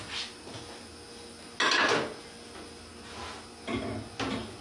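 Cookware being handled on a gas stove: one sharp clack about two seconds in and two softer knocks near the end.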